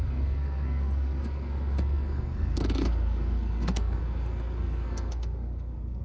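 Car engine and road rumble heard from inside the cabin of a car moving slowly, a steady low drone that shifts pitch about two and a half seconds in. A few short clicks and rattles come through over it.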